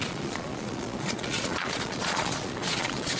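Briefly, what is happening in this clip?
Sheets of paper rustling and sliding against each other as they are handled and layered into a stack, in scattered bursts of crinkling with quiet gaps between.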